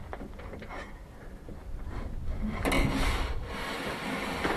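A large solar panel being slid out of a car's boot by hand, its frame scraping and rubbing against the load floor, loudest about three seconds in.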